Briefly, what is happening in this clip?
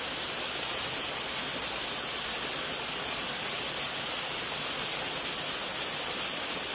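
Small waterfall: two thin streams falling over a rock wall and splashing into a shallow pool, a steady, even hiss of running water.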